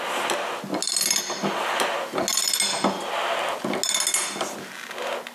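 Ratcheting water heater element wrench clicking in three short bursts about a second and a half apart, with light handling and rubbing between them, as a new heating element is tightened into the tank.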